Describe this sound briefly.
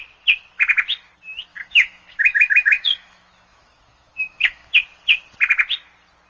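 A songbird singing in four short phrases of sharp chirps and quick trills.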